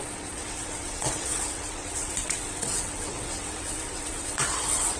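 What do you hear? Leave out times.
A metal ladle stirring thick tapioca-and-durian batter in a bowl: a soft, wet swishing with a few sharp clicks as the ladle knocks against the bowl, about four in all.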